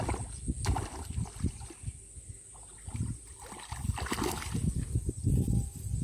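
Water splashing and sloshing in irregular surges as a hooked snakehead thrashes at the surface and is reeled toward the bank, the loudest splashing a little before the end.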